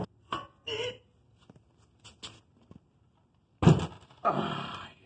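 Scattered metal clicks and clinks as a go-kart roller chain is handled. About four seconds in comes a loud knock, then scraping, as the small kart engine is set down on a wooden workbench and shifted.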